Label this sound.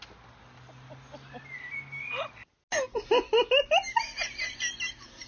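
laughter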